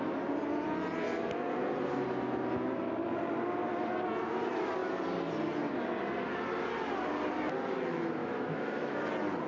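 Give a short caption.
Endurance racing motorcycles at speed on track, engines revving high with pitch climbing and dropping repeatedly through gear changes as bikes pass one after another.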